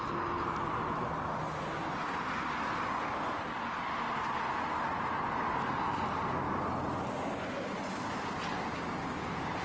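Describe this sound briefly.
Road traffic.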